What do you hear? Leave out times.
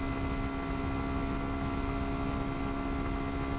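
Suzuki Gixxer SF's single-cylinder engine holding a steady, unchanging note while cruising at about 118 km/h in fifth gear. Heavy wind rush on the microphone covers it.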